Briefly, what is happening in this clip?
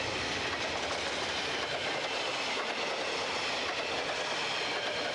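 Freight train wagons rolling past, steel wheels running on the rails with a steady high ringing over the rumble.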